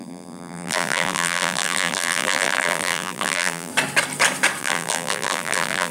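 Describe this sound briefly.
Wire whisk beating a thin liquid mixture in a bowl.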